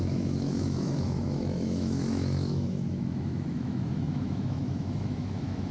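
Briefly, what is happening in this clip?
Several quarter midget race cars with single-cylinder Briggs & Stratton Animal engines racing at speed, their engines running together in a steady buzz.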